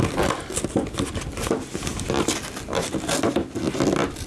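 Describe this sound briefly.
Cardboard box being torn apart by hand: an irregular run of sharp rips and crackles as the card splits and the flaps are wrenched open.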